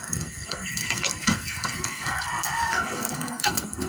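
A rooster crowing faintly, over scattered sharp crackles and clicks from the wood fire burning under the wok.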